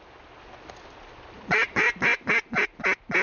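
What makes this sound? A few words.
duck quack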